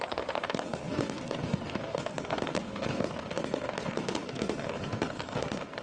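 Aerial fireworks display: many sharp bangs and pops in quick, irregular succession as several shells burst at once, over a continuous rumble.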